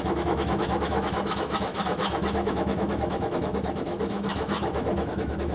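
Wax crayon rubbed hard back and forth across paper in quick, continuous shading strokes: a steady dry scratching.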